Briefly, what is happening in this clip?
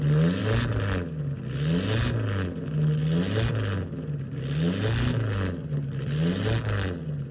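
Ferrari 500 Mondial Series II's four-cylinder racing engine running at a steady speed on a stationary car.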